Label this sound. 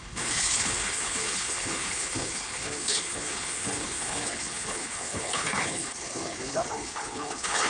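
frying meat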